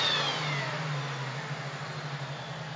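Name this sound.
car engine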